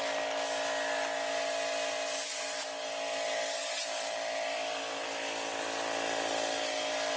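Air compressor motor running with a steady, even drone of several pitched tones. Two short hissing squirts from a spray bottle of soapy water, wetting the tire bead, come about two and a half and three and a half seconds in.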